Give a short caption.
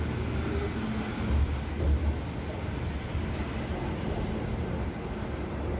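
Steady rumble of a São Paulo Metro Line 1 train moving along an elevated station platform.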